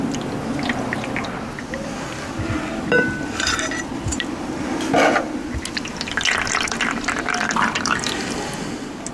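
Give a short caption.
Liquid being poured and filling a vessel, the pitch rising as it fills, among scattered clinks and knocks.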